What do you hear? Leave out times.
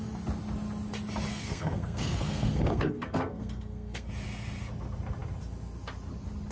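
Zoeller bin lifter on a Mercedes Econic refuse truck's Faun Variopress body lifting and tipping a wheelie bin of garden waste, with the truck running and a steady hum from the lifter's drive while it moves.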